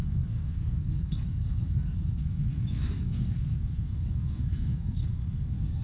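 A steady, loud low rumble with a few short, high bird chirps over it, about a second and a half, two and a half and four and a half seconds in.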